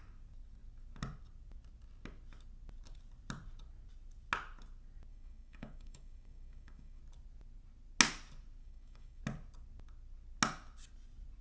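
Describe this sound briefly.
Small plastic LEGO bricks being handled and pressed together by hand.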